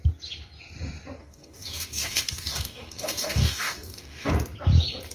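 Water poured and splashed in spurts from a plastic bottle onto the wet soil of a clay plant pot, with a few dull bumps from handling.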